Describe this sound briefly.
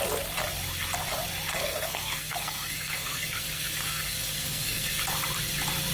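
Small homemade propeller drive, a 3 V DC motor turning a propeller through gears, spinning in a basin of water: a steady motor hum and whine under churning, splashing water.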